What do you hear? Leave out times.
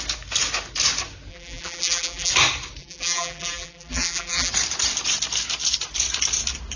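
Plastic trigger spray bottle being pumped over and over, a fast run of sharp clicks and short sprays.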